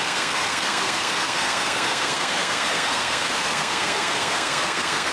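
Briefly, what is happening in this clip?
Steady rain falling on a forest path, an even rush with no single drops, thunder or other events standing out.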